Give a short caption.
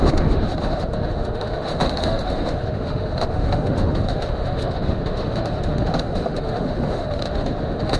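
Custom dual-motor 48 V Xiaomi M365 electric scooter being ridden over a tarmac path: continuous rushing road and wind noise with frequent small rattling clicks, and a steady thin whine throughout.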